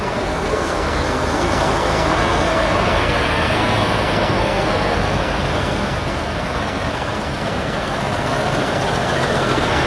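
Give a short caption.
A convoy of heavy lorries drives past one after another, their diesel engines running, the sound swelling as each truck passes.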